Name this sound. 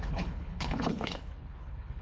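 chain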